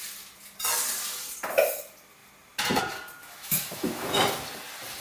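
Kitchen dishes and utensils clattering and clinking in a handful of separate knocks, the loudest about one and a half seconds in.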